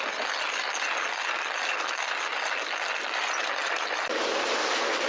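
Hand-cranked stainless-steel coffee grinder crushing beans: a dense, gritty crackle of many small cracks, turning smoother and steadier about four seconds in.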